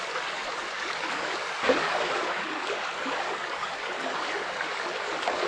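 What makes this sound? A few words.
water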